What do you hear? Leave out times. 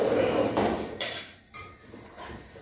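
Plates and cutlery clattering as rice is scooped onto a plate, in two spells with a quieter pause between, with low, muffled voices.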